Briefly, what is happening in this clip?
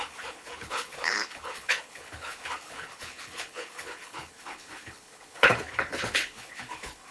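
A young American Akita panting, with many short taps and knocks around it.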